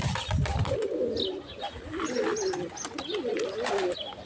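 Domestic pigeons cooing, a repeated low wavering call, with a few higher chirps. In the first second there is a fast clatter of about nine strokes a second, like pigeon wings flapping.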